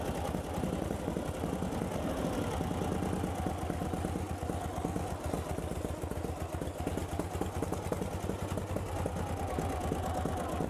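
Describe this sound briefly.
1937 Harley-Davidson Knucklehead V-twin engine running at a steady idle, its exhaust beat even and unrevved.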